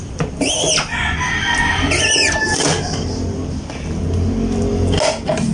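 A rooster crowing, its call rising and falling about half a second in and again around two seconds in. A sharp knock comes about four and a half seconds in.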